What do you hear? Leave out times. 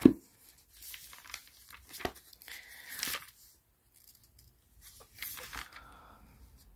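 Thin Bible pages being turned and leafed through: a series of paper rustles and swishes.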